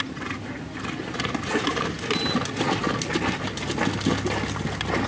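Horse cantering on a sand arena: a run of soft, irregular hoofbeats that grows louder about one and a half seconds in.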